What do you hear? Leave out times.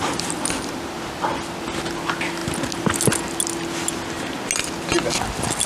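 Two dogs playing in snow: short scuffs and crunches of paws through the snow.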